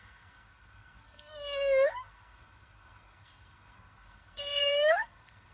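An infant cooing twice, two short drawn-out vowel sounds that each rise in pitch at the end.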